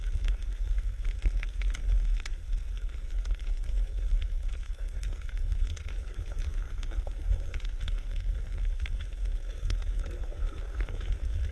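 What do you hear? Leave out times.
Muffled underwater sound picked up by a GoPro Hero 3 Black in its waterproof housing: a steady low rumble of moving water.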